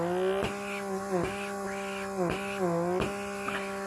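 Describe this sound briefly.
Handheld electric pore vacuum (blackhead remover) running as its nozzle is worked over the nose: a steady motor hum whose pitch dips briefly again and again, with many small clicks throughout.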